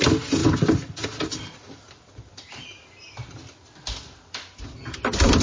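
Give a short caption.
Kitchen handling sounds: a fridge door opening and food packages being taken out and set down on a hard kitchen bench, a series of separate knocks and thunks with bits of rustling in between.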